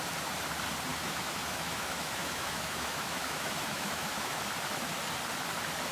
佳山溪, 佳民村 Xiulin Township - stream
stream
Zoom H2n MS+XY +Sptial Audio
Hualien County, Taiwan, December 2016